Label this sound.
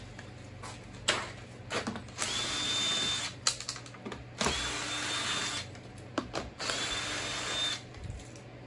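cordless drill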